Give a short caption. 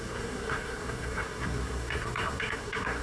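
Computer keyboard keys clicking in short, irregular bursts of keystrokes, with a faint steady hum underneath.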